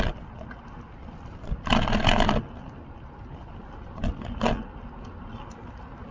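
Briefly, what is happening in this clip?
Wind and tyre rumble on a bike-mounted action camera's microphone while riding along a paved path.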